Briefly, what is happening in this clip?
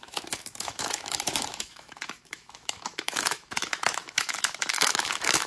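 Plastic packaging of an instant noodle kit crinkling as its sachets and bags are handled and laid out.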